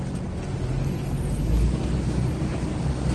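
City street traffic with buses running in the road: a steady low engine rumble that swells about halfway through.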